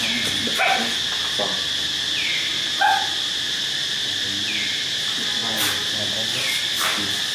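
Steady, high-pitched drone of insects, with a few short sharp calls over it, the loudest about half a second in and again about three seconds in, and some brief falling chirps between them.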